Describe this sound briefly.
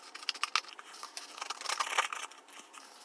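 Scissors cutting the stiff paper of a dried papier-mâché shell.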